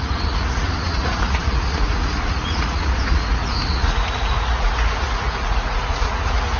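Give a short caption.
Steady rain: an even hiss of falling water with scattered small drop ticks, and faint high chirps that come and go through most of it.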